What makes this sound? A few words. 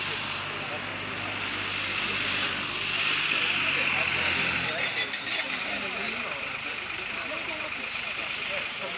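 tractor engine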